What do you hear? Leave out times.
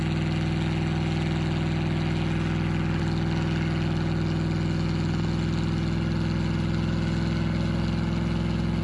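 Ford F-150's 4.6-litre V8 held at high revs in a one-wheel burnout: with an open differential, only the right rear tyre spins. The engine note is steady.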